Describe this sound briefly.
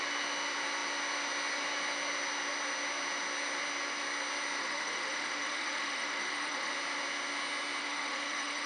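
Electric motor of an ELB 14" x 36" hydraulic surface grinder, started from the push-button panel and running with a steady whine.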